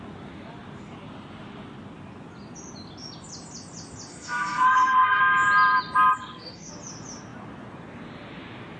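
Miniature steam locomotive's whistle sounding one long blast of about a second and a half, several tones together, then a short toot. A small bird chirps high notes around it.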